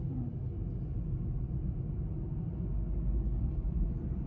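Car driving, heard from inside the cabin: a steady low rumble of engine and tyre road noise.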